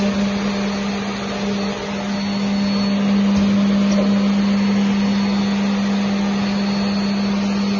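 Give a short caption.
Six-spindle double end tenoner running: a loud, steady machine hum over a constant hiss, with a few faint clicks.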